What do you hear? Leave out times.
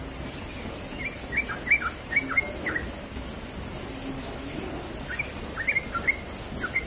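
Yellow-vented bulbul singing.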